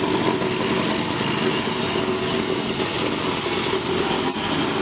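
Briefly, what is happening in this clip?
Construction machinery engines running steadily.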